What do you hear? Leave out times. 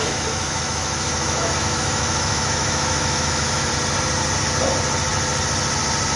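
Two-cavity plastic jar blow-moulding machine running with a steady motor hum.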